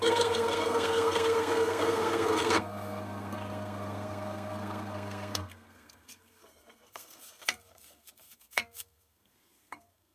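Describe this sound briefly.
A drill press's motor hums steadily while a countersink cutter cuts into a metal bar in repeated spells of loud rasping, broken by short pauses where only the motor runs.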